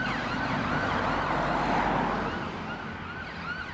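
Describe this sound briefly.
Fiat Ducato ambulance siren sounding as it passes, over engine and road noise.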